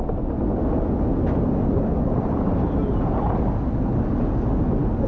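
Steady low rumble and rush of an Ultim racing trimaran under way at speed, heard from inside its enclosed cockpit: hull, water and wind noise, with a few brief faint knocks.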